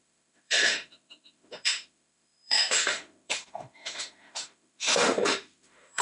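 Kitchen clatter of a bowl being fetched and sliced onion moved into it: a string of irregular knocks, clinks and scrapes, the loudest about four and a half and five and a half seconds in.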